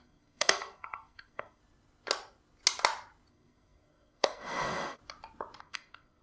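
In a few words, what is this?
foil tray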